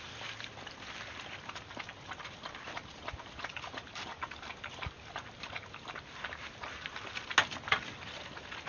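Dogs and puppies lapping from a shallow foam tray: a steady patter of faint, quick wet clicks, with two sharper clicks a little before the end.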